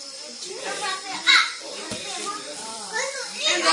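Small children chattering and playing in a room, their voices overlapping, with one brief loud shout about one and a half seconds in.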